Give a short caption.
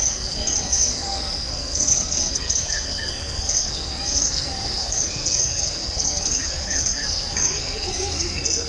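Steady high-pitched insect chorus with a regular pulsing chirp.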